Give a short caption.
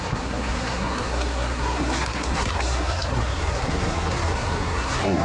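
Shallow river water rushing steadily around a wading angler.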